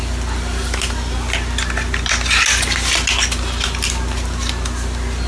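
Scattered small clicks and taps of plastic lip gloss tubes and packaging being handled, the loudest about halfway through, over a steady low hum.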